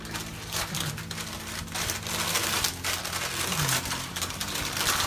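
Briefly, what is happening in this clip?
Brown masking paper crinkling and rustling as it is handled, folded and pressed against a guitar body.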